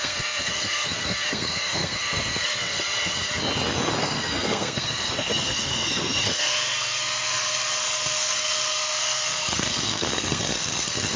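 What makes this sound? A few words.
angle grinder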